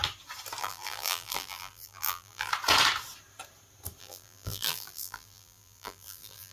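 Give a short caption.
Paper being handled and stuck down on a notebook page: scattered short rustles and crinkles.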